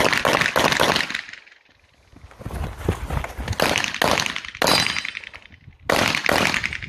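Handgun shots fired in fast strings and pairs: a quick run of about four shots about half a second in, then pairs later on, with short pauses between them while the shooter moves and picks up new targets.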